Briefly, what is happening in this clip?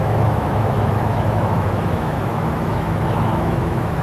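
Steady outdoor ambience: a low, even hum like a running engine under a wash of noise, with a few faint high chirps.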